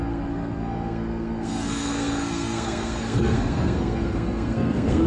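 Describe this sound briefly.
An R46 New York City subway train standing at the platform with a steady hum.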